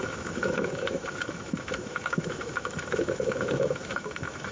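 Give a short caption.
Underwater ambience heard through the camera: a steady hiss filled with a dense crackle of short clicks.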